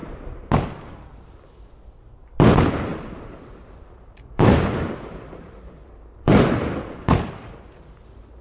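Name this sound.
fireworks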